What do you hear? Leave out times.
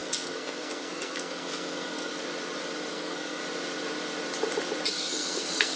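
Hydraulic pump running steadily, driving a hollow-ram cylinder that presses a bushing into an excavator link's bore.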